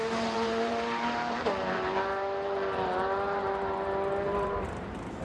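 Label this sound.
race car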